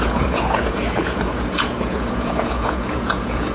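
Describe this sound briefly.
A person biting into and chewing a cube of shaved ice: a run of crunches.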